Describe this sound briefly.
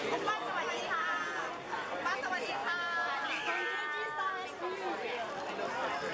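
Crowd of fans talking and calling out all at once, many voices overlapping.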